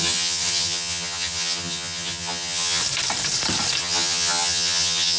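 Chopped garlic sizzling in hot cooking oil in a metal pot, loudest at first, with a metal spoon clicking and scraping against the pot as it is stirred.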